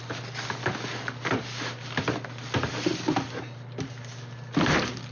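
Heavy plastic bag rustling and crinkling, with light knocks against the cardboard box, as a packed item is pulled out of its box, with a louder rustle near the end. A steady low hum runs underneath.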